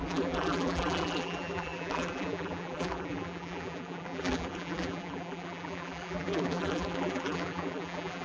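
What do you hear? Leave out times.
Many fireworks going off at once in a continuous dense crackle.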